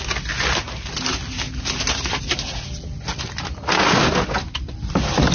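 Dry, dead palm fronds and leaf litter crackling and rustling as they are pushed aside and bent by hand, with a louder rustle about four seconds in.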